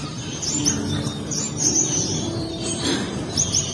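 Birds chirping: quick, high, repeated chirps that come thicker in the second half.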